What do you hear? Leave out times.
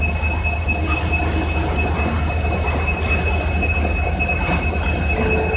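Diesel-hauled passenger train at a station platform: the locomotive's low, steady engine rumble with a steady high-pitched squeal over it.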